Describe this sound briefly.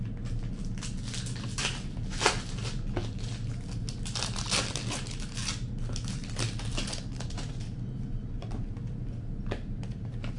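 Foil hockey card pack wrappers being torn open and crinkled, with cards being handled.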